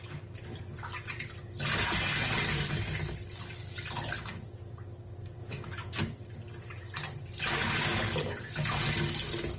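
A soaked sponge pressed and squeezed by hand in a sink of sudsy rinse water, water and suds gushing out of it. There are two loud squeezes about six seconds apart, a short sharp squish between them, and quieter squishing and dripping in between.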